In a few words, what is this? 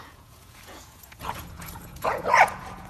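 dog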